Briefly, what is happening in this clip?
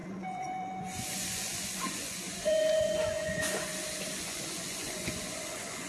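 Electric train at a station platform.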